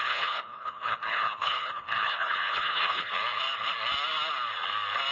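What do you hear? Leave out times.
Dirt bike engines running hard on a motocross track, the revs rising and falling over and over as the bikes accelerate, shift and back off.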